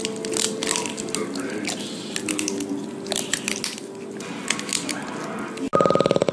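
Crisp crunching and tearing bites into a leafy green vegetable stalk as a man and a tortoise eat it from either end, over faint held tones. Near the end a loud rapid buzzing rattle lasts just under a second.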